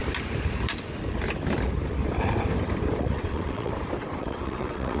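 Wind rumbling on the microphone and road noise while riding an electric motorcycle, with a few sharp clicks in the first two seconds.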